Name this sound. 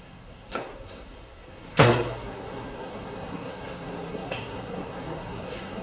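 lathe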